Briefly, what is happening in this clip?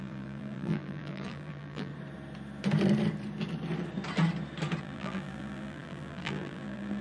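Small electric motors of a remote-control toy excavator running with a steady hum.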